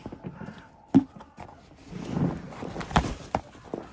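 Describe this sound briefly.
Common raven striking and tugging at a thick winter glove in snow with its beak: a string of sharp, irregular pecks.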